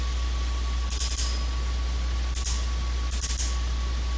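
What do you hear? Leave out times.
Computer keyboard keystrokes and mouse clicks in four short bursts of two to four clicks each, over a steady low electrical hum.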